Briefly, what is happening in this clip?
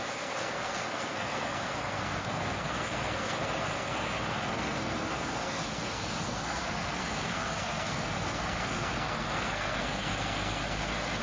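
Steady noise of motorway traffic.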